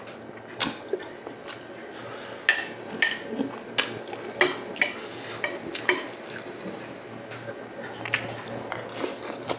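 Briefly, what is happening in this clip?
Close-miked mukbang eating sounds: a man chewing and biting battered deep-fried eggs (kwek-kwek and tokneneng), with a scatter of small sharp clicks and taps from the mouth, skewer and wooden board.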